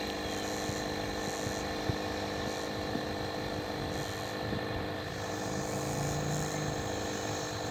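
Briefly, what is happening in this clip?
Steady mechanical hum of a running motor, holding several even tones with a low rumble beneath, unchanging throughout.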